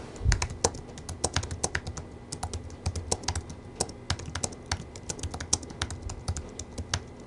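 Typing on a computer keyboard: a run of quick, irregular key clicks that starts about half a second in and stops just before the end.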